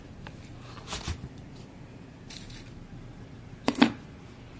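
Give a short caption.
Handling of a plastic protein-powder tub and its screw lid: a few soft rustles and scrapes.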